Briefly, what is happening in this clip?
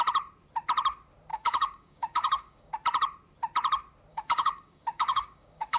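Barbet calling to its flock: a long, steady run of loud repeated call notes at an even rhythm.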